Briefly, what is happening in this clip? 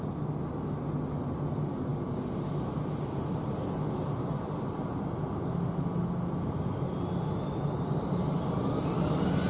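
Boeing 767-300's twin turbofan engines spooling up, with a steady low rumble.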